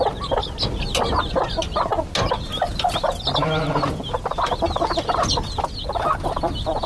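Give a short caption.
Chickens clucking and chicks peeping in a steady chatter of short calls.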